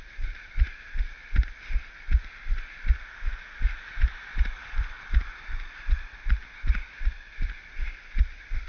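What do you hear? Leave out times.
A runner's footfalls on pavement.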